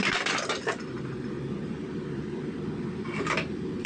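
Clatter of small hard objects rattling and knocking together on a desk for about a second and a half, followed by two short knocks near the end.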